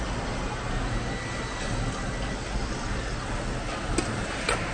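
Steady low background rumble, with two light metallic clicks near the end as stainless steel tongs lay raw pork belly on a tabletop barbecue grill.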